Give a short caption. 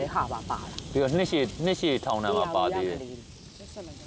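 People talking over a meal.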